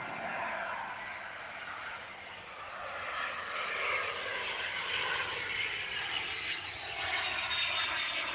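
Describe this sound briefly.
Cessna Citation XLS business jet's twin turbofans whining as it comes in to land and rolls past along the runway: a high whine slides gently down in pitch while the engine noise swells, loudest in the later part.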